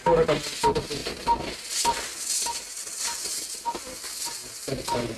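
Patient monitor beeping with each pulse: short, evenly spaced beeps of one pitch, just under two a second, over a background hiss.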